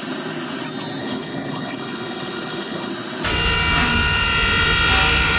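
Haas UMC-500SS five-axis CNC mill machining a copper slug: a steady hiss of coolant with several steady whining tones from the machine. About three and a half seconds in, the sound abruptly gets louder, with a low rumble and more whining tones, as the spindle comes over the part.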